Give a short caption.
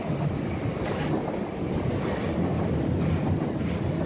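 A Berlin U-Bahn train pulls into an underground station.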